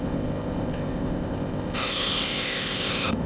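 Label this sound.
fishing reel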